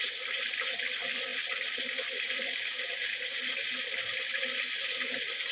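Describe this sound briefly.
Steady hissing noise with no breaks, and a few dull thumps.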